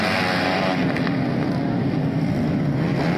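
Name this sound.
dirt bike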